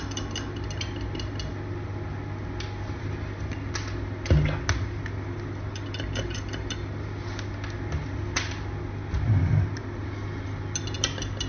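A wooden toothpick stirring and tapping inside small glass shot glasses of water mixed with pH indicator drops, giving light clinks and ticks. Two duller knocks come about four and nine seconds in.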